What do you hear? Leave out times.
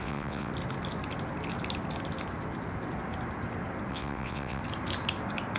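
An opossum chewing and smacking wetly on yogurt and soft fruit: many small, irregular clicks over a steady low hiss.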